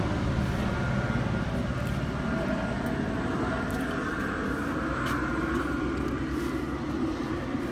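Helicopter circling overhead: a steady, even drone of rotor and engine.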